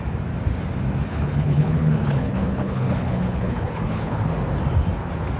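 Steady low rumble of city traffic, with a vehicle engine's hum swelling about a second in and fading out by about four seconds. A short thump about five seconds in.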